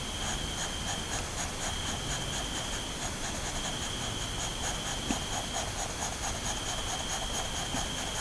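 Graphite pencil scratching faintly on paper in quick, repeated short strokes as lines and shading are drawn. A steady, faint high-pitched whine sounds underneath.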